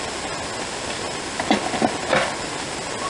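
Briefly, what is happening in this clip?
Sharp plastic clicks and taps from a sliding-blade paper trimmer as black cardstock is lined up and cut.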